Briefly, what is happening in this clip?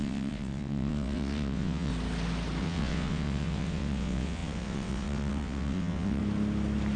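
Personal watercraft (jet ski) engine running under way, its note dropping and rising again several times as the throttle eases and opens, with water rush and wind buffeting the microphone.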